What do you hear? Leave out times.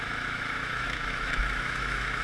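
Off-road vehicle engine running under throttle while riding over sand, heard through a helmet-mounted camera with wind rushing past.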